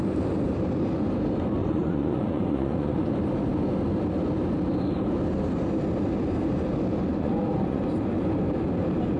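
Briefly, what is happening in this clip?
Steady cabin noise of an Airbus A320 descending on approach to land: engine noise and rushing air heard from a window seat over the wing, a constant drone.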